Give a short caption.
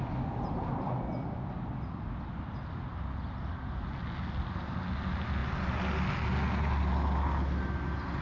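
Passing traffic.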